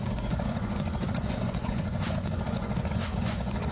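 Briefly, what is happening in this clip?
Off-road buggy engine idling steadily while the buggy stands still.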